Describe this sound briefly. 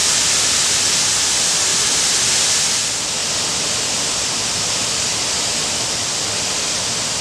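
Chitrakote Falls, a large waterfall, pouring into its plunge pool.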